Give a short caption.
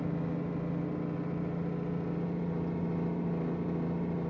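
Diesel engine of an International 9900ix truck heard from inside the cab while driving, a steady low drone that holds a nearly even pitch.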